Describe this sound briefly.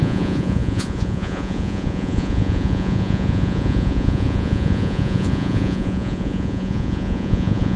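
A truck's engine running steadily while driving, with road noise, and a few isolated sharp clicks.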